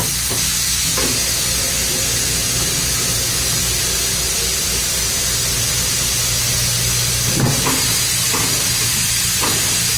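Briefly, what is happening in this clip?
A steady hiss over a low machine hum, broken by scattered short clicks and clanks, the sound of tyres being changed in a shop.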